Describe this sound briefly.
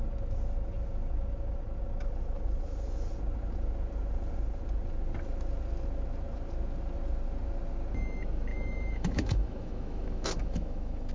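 Vantech Cordo Leaves camper van driving, heard from inside the cab: a steady low road-and-engine rumble with a constant hum.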